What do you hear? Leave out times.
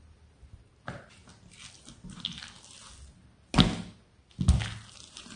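Very wet, high-hydration dough being stretched and folded by a damp hand in a glass bowl.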